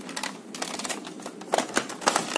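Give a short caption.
Hard plastic clicking, tapping and knocking as the shell halves and parts of a Nerf Retaliator blaster are handled and pressed together, coming in irregular flurries, over a steady low hum.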